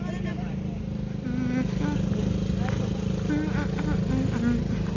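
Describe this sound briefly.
Motorcycle engine running steadily at low pitch while riding along a gravel dirt road, with faint voices over it.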